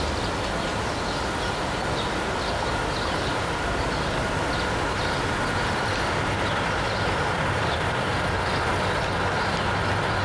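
VL40u electric locomotive with a passenger train approaching from a distance: a faint steady hum with a thin whine, growing slowly louder. Birds chirp repeatedly over it.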